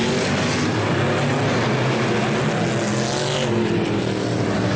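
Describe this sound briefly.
Dirt-track race cars racing around a clay oval, their engines a loud, steady drone whose pitch rises and falls as the cars pass.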